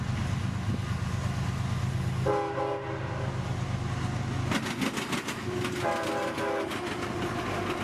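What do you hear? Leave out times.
Nathan K5HL five-chime air horns on passing GE freight locomotives sounding a series of chord blasts, some long and some short. Underneath, the diesel engines rumble and the wheels clatter over the rails.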